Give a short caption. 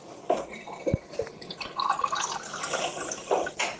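Water running from a kitchen tap and filling a glass, with several sharp clinks and knocks of the glass against the bench.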